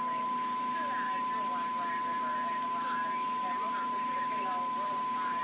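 One long, steady, high-pitched alert tone on a fire dispatch radio channel, with faint radio talk beneath it, sounding ahead of a dispatcher's announcement.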